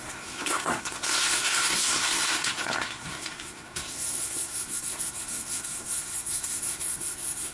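Sheet of deli paper crinkling as it is laid over a gelli plate, with a sharp click in the handling. Then a hand rubs quickly back and forth over the paper in fast, even strokes, pressing it onto the wet acrylic paint to pull a monoprint.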